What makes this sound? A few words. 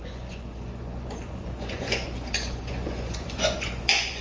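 dishes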